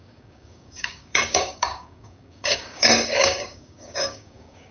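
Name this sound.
spoon and pot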